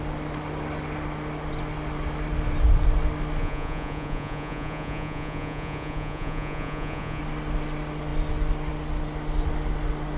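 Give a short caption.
Steady hum of shipyard machinery holding several fixed pitches, with a few short bird chirps and low rumbles that come and go.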